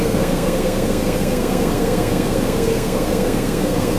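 A steady low rumble of vehicle engines running, even in level throughout.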